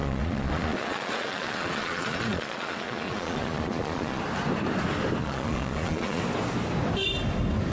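A car's engine and tyres rumbling steadily, heard from inside the cabin while driving. A short, high-pitched toot sounds a little under seven and a half seconds in.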